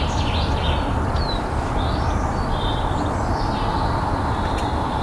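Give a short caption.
Small birds chirping faintly over a steady low rumble, with three short, harsh, rasping calls.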